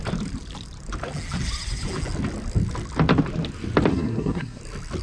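Wind rumbling on the microphone with boat and water noise, and three short louder knocks in the second half.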